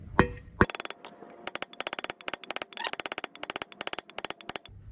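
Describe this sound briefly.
Hammer blows on a wooden block driving a new pivot bush into a motorcycle swing arm. One sharp knock.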